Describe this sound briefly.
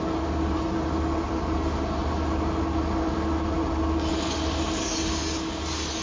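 Steady machine drone with a constant hum throughout.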